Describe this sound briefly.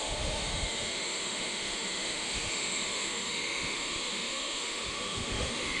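Corded handheld electric massager running steadily with a constant motor noise while pressed against a person's back, with uneven low thuds as it moves.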